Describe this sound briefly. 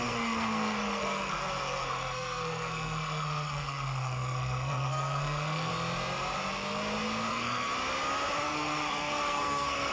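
Motorcycle engine heard from onboard at track speed, its pitch falling off into corners and climbing again under acceleration several times, over a steady rush of wind noise.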